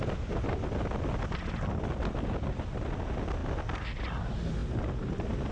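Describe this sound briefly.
Heavy wind buffeting on a helmet-mounted camera microphone during a motorcycle ride, with the motorcycle's engine running faintly underneath.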